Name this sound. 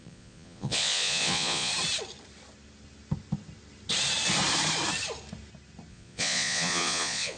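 air drill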